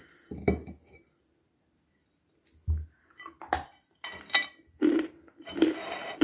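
A lump of dry chalk bitten off with a sharp crunch about three and a half seconds in, then crunched and chewed in the mouth in dry, crackling bites. A couple of light knocks from handling come before it.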